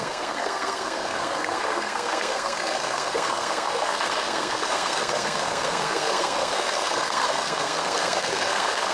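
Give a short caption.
Shallow stream rippling steadily over a gravel bed.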